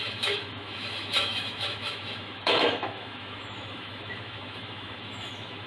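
Whole spices (cinnamon pieces, cloves and green cardamom pods) rattling and scraping in a nonstick frying pan as they are moved about during dry roasting, with one louder knock about two and a half seconds in. After that only a steady low hiss remains.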